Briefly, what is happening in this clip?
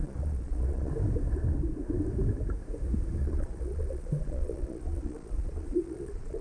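Muffled underwater rumble and swishing of moving water picked up by a submerged camera while snorkelling over rocky shallows, with irregular low thumps of the water surge.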